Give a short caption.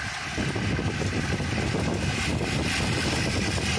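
Zetor tractor's diesel engine running steadily as it drives towards and past, towing a finger-wheel hay rake.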